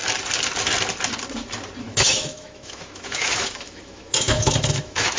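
Plastic zip bag rustling and frozen chicken legs clunking into the Ninja Foodi's metal crisper basket. Loud knocks come about two seconds in and again about four and a half seconds in, each with a brief ring from the basket.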